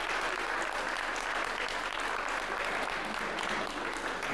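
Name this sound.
applause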